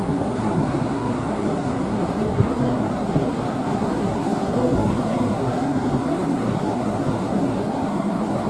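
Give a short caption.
Ocean surf washing in over a rocky shore, with wind on the microphone.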